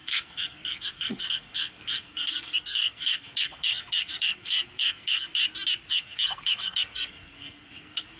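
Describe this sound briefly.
A frog calling.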